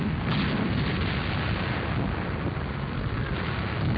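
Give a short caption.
Wartime battle sounds on an old, dull-sounding soundtrack: a continuous heavy rumble of explosions, with sharp reports of gunfire now and then.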